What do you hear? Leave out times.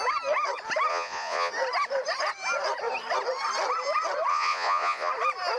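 A pack of sled dogs barking and yipping all at once: a continuous din of many overlapping voices with no pause, the clamour of mushing dogs straining on their chains and eager to run.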